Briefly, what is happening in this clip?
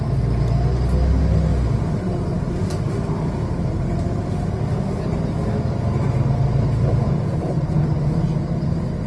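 Inside a moving city bus: a steady low rumble from the drive and the tyres on the road, with a faint whine that slowly slides up and down in pitch as the bus speeds up and slows.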